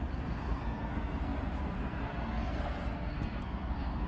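Steady wind rumble buffeting an open-air camera microphone, heaviest in the low end, with a few faint ticks about three seconds in.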